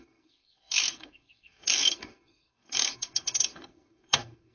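Half-inch drive ratchet clicking in short bursts, about one a second, as it is swung back between strokes while loosening an oil filter cartridge housing counterclockwise. About three seconds in there is one longer run of rapid clicks.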